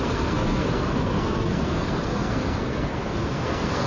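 Ocean surf breaking and washing over rocks: a steady rushing noise.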